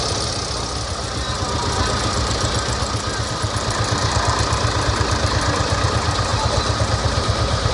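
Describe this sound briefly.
Vintage tractor engines running as tractors drive slowly past, among them a green Deutz and a red Massey Ferguson.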